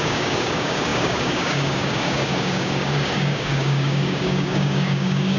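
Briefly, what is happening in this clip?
Single Yamaha 100 hp outboard motor on a small center-console boat running under way through choppy inlet water, over steady wind and wave noise.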